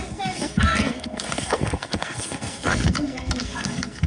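Irregular knocks and taps, the sound of things being bumped and handled inside a cardboard box, with brief indistinct voices twice.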